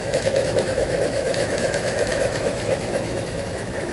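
A gray crayon rubbing on paper as it is scribbled over a drawing in small loops: a faint, steady scratchy shading sound.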